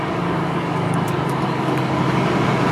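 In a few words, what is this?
cordless drill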